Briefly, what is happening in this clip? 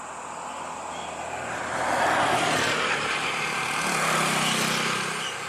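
A motor vehicle passes.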